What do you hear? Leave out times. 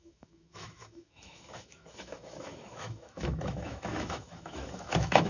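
Cordless drill running against the plastic can in several bursts.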